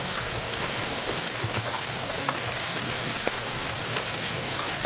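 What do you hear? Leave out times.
Deep-fryer oil sizzling and crackling steadily around a batch of battered small crabs and shrimp, with occasional light clicks from the metal skimmer and tongs.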